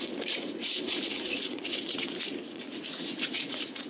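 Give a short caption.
Camping gear being packed by hand: bags and gear rustling and crinkling in a busy, irregular stream of crackles.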